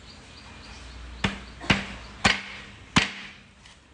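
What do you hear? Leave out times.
Cleaver chopping raw chicken on a wooden cutting board.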